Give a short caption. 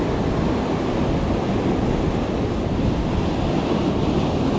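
Steady wash of sea surf, with wind rumbling on the microphone.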